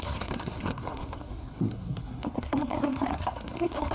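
Small plastic balls pouring and spilling, a quick run of light clicks as they drop and bounce on the floor, bunched in the second half.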